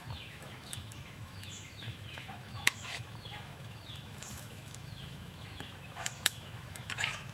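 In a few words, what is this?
utensils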